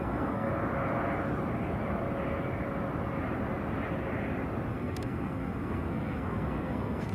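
Jet airliner engine noise: a steady rumble and rush with a faint whine that fades out a few seconds in.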